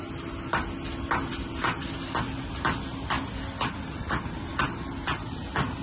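Sharp, evenly spaced ticks, about two a second, starting about half a second in, over a steady low hum.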